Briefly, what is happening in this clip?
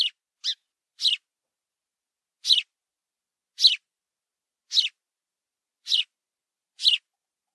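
A sparrow chirping.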